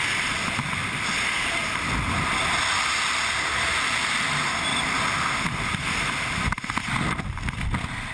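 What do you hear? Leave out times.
Rushing wind of freefall skydiving buffeting a helmet-mounted camera's microphone, a loud steady rush.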